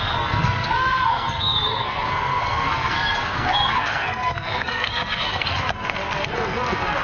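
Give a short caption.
Busy hall full of volleyball courts: steady chatter of many voices, volleyballs being hit and bouncing on the hard floor, shoe squeaks, and several short referee whistle blasts from nearby courts.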